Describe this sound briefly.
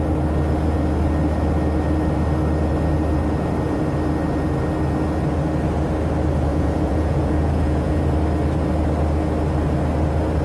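Airliner cabin noise during the climb after takeoff: a steady deep drone of engines and airflow, with a few faint constant hums on top.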